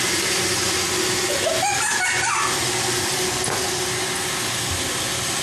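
Roomba robot vacuum running steadily on a hardwood floor, a constant whirring hum. About one and a half seconds in, a brief high squeal rises and falls over it.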